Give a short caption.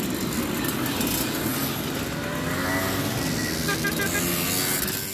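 A column of two-stroke Simson mopeds and small motorcycles riding past one after another, engines buzzing and revving, each one's pitch rising and falling as it passes.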